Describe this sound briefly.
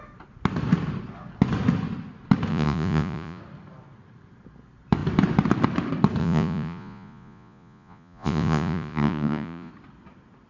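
Aerial firework shells bursting.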